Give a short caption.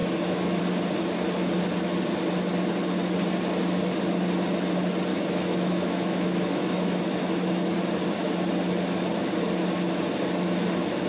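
Engines of a small regional airliner heard from inside the cabin while it taxis: a steady low hum with an even hiss above it, unchanging throughout.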